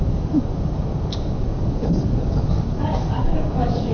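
A faint, muffled voice speaking off-microphone over a steady low rumble of room noise, growing a little clearer near the end.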